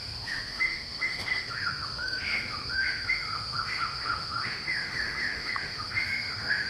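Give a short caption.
Birds chirping over and over above a steady high whine.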